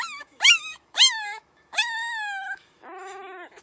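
A puppy howling: three short, high yips that rise sharply in pitch, then a longer howl that sinks slightly, and a lower, quieter wavering howl near the end.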